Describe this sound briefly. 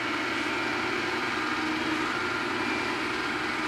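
Tipper truck's engine running steadily under load, driving the hydraulic ram that raises the dump trailer's body, with a steady hum that holds one pitch.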